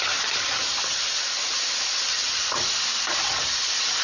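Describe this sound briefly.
Pork backbone pieces cooking in a pan with a steady sizzle, while a wooden spoon stirs them and knocks against the pan several times.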